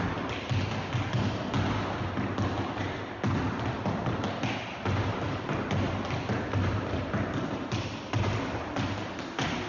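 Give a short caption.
Tap shoes striking wooden floor boards: one dancer tapping out a fast, unbroken rhythm of sharp taps mixed with heavier thuds.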